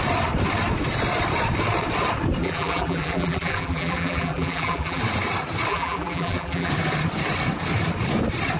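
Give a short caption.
Woodworking machinery running.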